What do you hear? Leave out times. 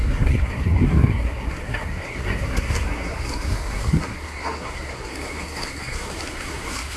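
Night street ambience.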